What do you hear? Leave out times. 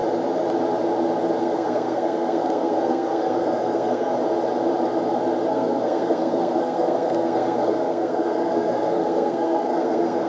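Steady whirring hum that holds even and unchanging throughout, with no distinct events in it.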